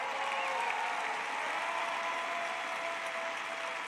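A large crowd applauding steadily.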